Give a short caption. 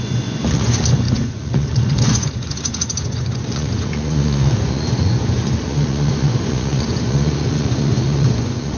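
Turboprop airliner's engines and propellers heard from inside the cabin during landing: a steady low propeller drone with a thin engine whine over it, through the final approach and the roll down the runway.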